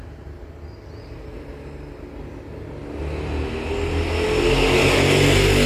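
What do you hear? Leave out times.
A motor vehicle engine passing close by.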